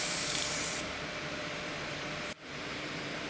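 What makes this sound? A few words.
spray can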